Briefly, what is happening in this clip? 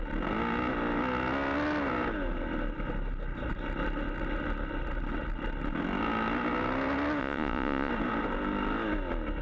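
Motocross dirt bike engine at close range, revving up and dropping back again and again as the rider accelerates out of corners and rolls off into the next, with steady wind rush on the microphone.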